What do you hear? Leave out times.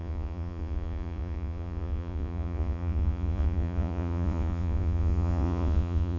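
Freight train of covered hopper cars rolling past at a grade crossing: a steady heavy rumble with the wheels clicking over rail joints in a regular rhythm.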